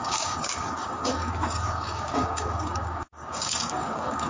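Clear plastic bag crinkling as fingers rummage through the chicharon (pork rinds) inside, in scattered short crackles and scrapes. The sound cuts out completely for a moment about three seconds in.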